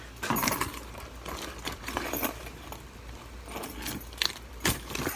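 A key being worked along the packing tape of a cardboard shipping box to slit it open: a string of irregular scrapes and small clicks, with the key ring jangling.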